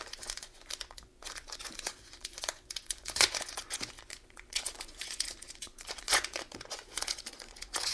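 Foil wrapper of a Topps football card pack crinkling and tearing as it is worked open by hand, in irregular crackles with a few sharper rips along the way.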